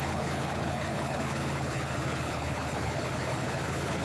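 Crawler bulldozer's diesel engine running steadily under load as the machine pushes a pile of dirt, with a steady rushing noise over it.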